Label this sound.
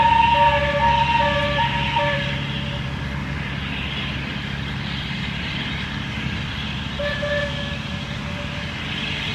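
train whistle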